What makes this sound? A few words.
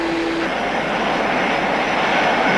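jet engine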